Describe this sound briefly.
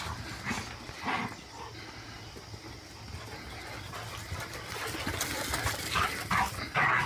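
A Rottweiler and a puppy play-wrestling.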